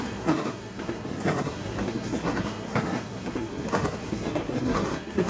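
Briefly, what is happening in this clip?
Freight cars of a passing manifest train, autoracks, covered hoppers and tank cars, rolling by: a continuous rumble with a steady stream of clicks as the steel wheels pass over rail joints.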